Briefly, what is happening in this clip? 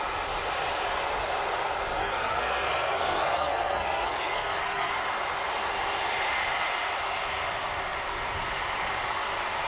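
Boeing 747-400's four turbofan engines running at taxi power: a steady jet noise with a constant high whine over it.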